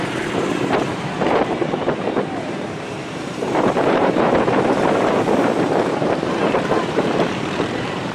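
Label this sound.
motorcycle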